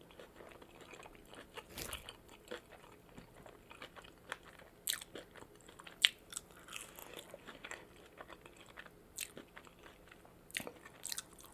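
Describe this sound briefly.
A person chewing and biting into crispy fried boneless chicken wings and fries, with irregular, scattered crunches.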